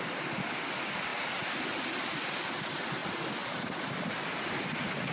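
Surf breaking on a sandy beach: a steady, continuous wash of waves from a rough sea.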